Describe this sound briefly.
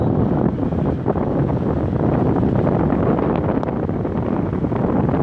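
Wind buffeting the microphone of a moving vehicle, mixed with the vehicle's road and engine noise: a loud, steady rush.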